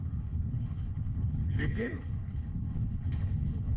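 A steady low rumble from an outdoor microphone feed fills a pause in a man's speech, without any distinct mechanical rhythm. He says a single word about two seconds in.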